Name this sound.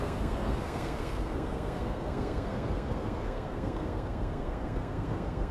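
rushing noise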